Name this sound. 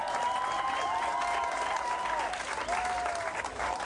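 applause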